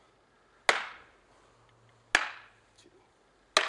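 Practice swords hitting each other in a block-and-strike drill: three sharp cracks, evenly spaced about a second and a half apart, each ringing off briefly.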